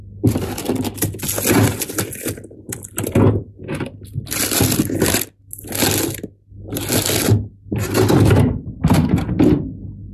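Frozen food packages being shifted around in a freezer drawer: plastic bags crinkling and hard frozen packs clunking against each other and the plastic drawer, in a string of bursts about once a second over a steady low hum.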